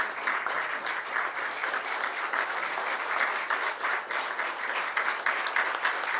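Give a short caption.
Audience applauding: a dense, steady round of clapping.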